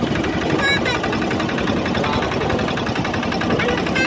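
A small motorboat's engine running steadily under way, with a fast, even low chugging.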